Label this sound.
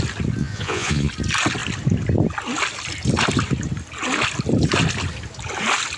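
boat paddle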